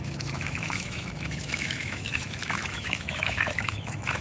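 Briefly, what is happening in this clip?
Water poured from a plastic container onto the potting soil around a newly planted papaya seedling, splashing and trickling.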